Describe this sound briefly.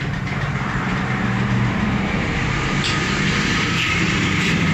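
Steady low machinery drone, its pitch shifting slightly, with a few faint clicks of small metal pump parts being handled.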